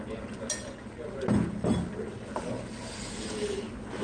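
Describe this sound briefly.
Metal chopsticks clinking and scraping against a stainless-steel bowl while stirring spicy fish stew.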